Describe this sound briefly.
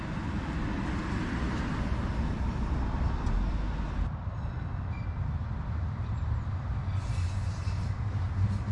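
Düsseldorf Stadtbahn light-rail tram running along the track: a steady rumble of wheels on rail with scattered clicks and knocks as the wheels cross rail joints.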